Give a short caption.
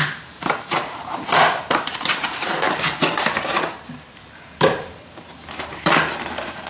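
A small cardboard box and paper insert being handled: irregular taps, clicks and rustling of card and paper as the box flaps are opened and items are taken out and set on a table.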